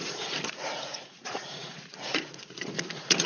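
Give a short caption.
Derailed mountain-bike chain being worked back onto the chainring by hand, with scattered metallic clicks and rattles from the chain and cranks. A person breathes hard throughout.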